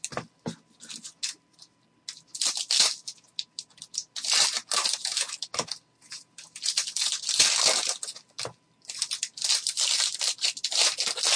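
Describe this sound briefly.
Hockey card pack wrappers being torn open one after another: a string of short ripping and crinkling bursts with brief pauses between them.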